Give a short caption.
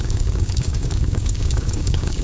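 Wood logs burning in a fireplace: a steady low rumble of flame with frequent, irregular sharp crackles and pops.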